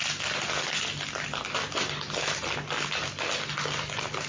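Plastic wrapper of an Oreo cookie sleeve crinkling and crackling in a rapid, uneven run of small clicks as it is handled and torn open.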